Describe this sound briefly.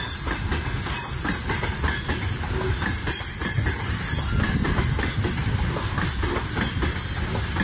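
A long freight train of open-top gondola wagons rolling past close by. Its wheels give a steady rumble and a clickety-clack over the rail joints.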